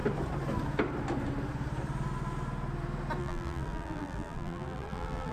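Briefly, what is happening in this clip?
A Clark forklift's engine runs as the forklift drives and manoeuvres, its pitch rising and falling with the throttle.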